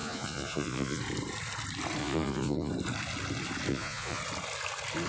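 River water pumped through a white plastic pipe, gushing out and splashing steadily into a pool.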